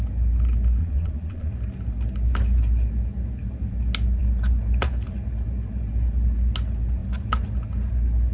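Small hard clicks and ticks from picking leftover support bits out of the eye sockets of a resin 3D print, about five sharper ones spread through, over a steady low hum.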